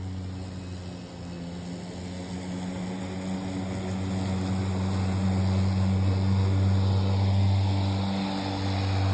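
EGO 21-inch cordless electric lawnmower running while cutting grass: a steady, even hum with no engine chatter, growing louder in the second half.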